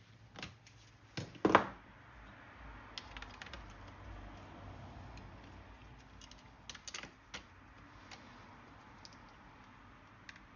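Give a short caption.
Light plastic clicks and taps of a laptop cooling fan being seated in the laptop's open chassis and its cable plugged in.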